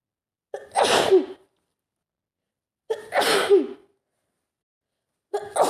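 A woman sneezing three times, about two and a half seconds apart. Each sneeze starts with a short voiced intake, then a sudden burst and a falling vocal tail. The third comes near the end.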